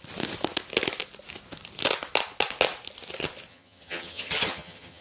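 Plastic packaging wrap crinkling and crackling in irregular bursts as it is handled and pulled open, easing off briefly about four seconds in.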